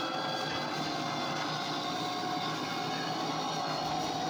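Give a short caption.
Electric juicer running as it presses carrot, apple and cucumber: a steady grinding with several wavering high-pitched tones over it.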